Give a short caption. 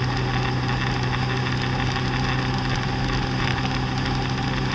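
Motor scooter engine running steadily at cruising speed, a constant drone with wind and road noise over it.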